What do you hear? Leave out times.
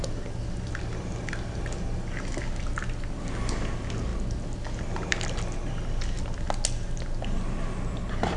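Wooden spoon stirring a thick, chunky vegetable soup in a pot: faint wet squelching with scattered light clicks of the spoon, over a low steady hum.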